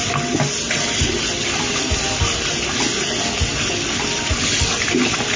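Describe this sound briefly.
Tap water running into a sink and splashing over a vacuum cleaner's soft roller brush as it is rinsed by hand.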